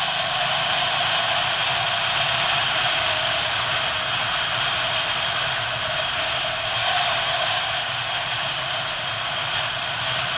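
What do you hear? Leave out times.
A motorcycle on the move, heard from a camera mounted on the bike: engine and the rush of wind and road noise merge into a steady hiss that swells slightly now and then.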